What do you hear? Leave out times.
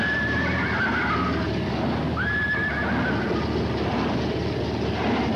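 Cruising cars' engines running low and steady at slow speed, including a supercharged hot rod.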